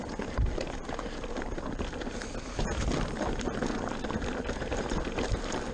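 Pivot Mach 429 Trail mountain bike descending rocky singletrack at speed: tyres rolling over stones and gravel, with frequent short knocks and rattles from the bike.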